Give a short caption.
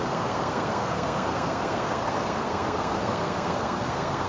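River water rushing over a low weir and through rocky shallows: a steady, unbroken rush.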